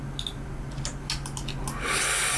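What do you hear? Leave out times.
Computer keyboard keys and mouse buttons clicking in scattered, irregular taps.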